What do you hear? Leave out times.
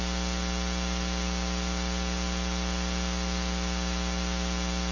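Steady electrical mains hum: a low hum with a buzzier tone above it over a faint hiss, unchanging throughout. No voice comes through, so only the recording line's hum is heard.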